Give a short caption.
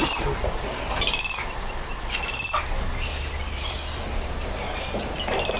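Spider monkey calls.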